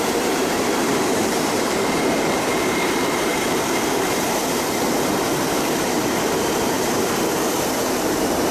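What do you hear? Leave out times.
An R68 subway train pulling into an underground station.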